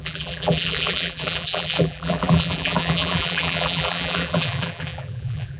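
Crinkly rustling and small clicks of a plastic wrapper being handled, stopping about four and a half seconds in, over a low steady hum.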